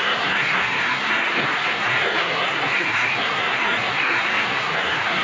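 Heavy rain pouring down, an even, unbroken hiss.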